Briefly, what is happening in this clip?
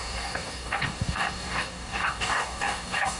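Irregular light clicks and taps of parts being handled and fitted at the headstock spindle of a stopped wood lathe.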